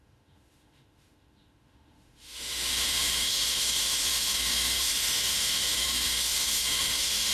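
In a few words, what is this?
belt grinder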